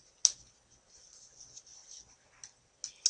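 Hair rollers being pulled out of braided hair by hand: sharp clicks, one right at the start and another under half a second in, then a quick run of three near the end, over a faint rustle of hair.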